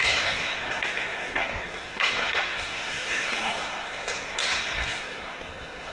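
Indoor ice hockey rink sounds: a few sharp knocks of sticks and puck on the ice and boards, over indistinct voices of players and spectators.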